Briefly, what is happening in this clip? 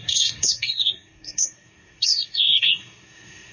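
Orange-headed thrush (anis merah) singing.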